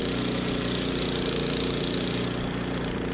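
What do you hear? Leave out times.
Craftsman two-stage snowblower's engine running steadily under load while its auger and impeller chew through deep snow and throw it out the chute.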